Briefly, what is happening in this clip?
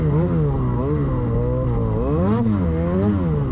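Snowmobile engine being ridden through deep powder, its revs rising and falling over and over as the throttle is worked.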